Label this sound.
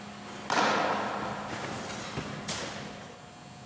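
baseball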